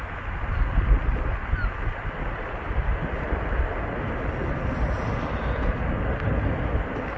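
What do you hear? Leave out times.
Outdoor seafront ambience.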